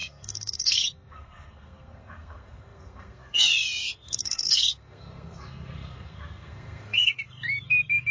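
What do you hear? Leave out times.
Orange-headed thrush singing in loud bursts of rapid, sharply sweeping whistled notes, with softer warbled phrases in the pauses between them. A low rumble runs underneath.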